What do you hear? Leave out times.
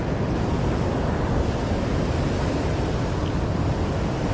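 A river in flood, high and muddy, rushing through rapids: a steady, even noise of churning water.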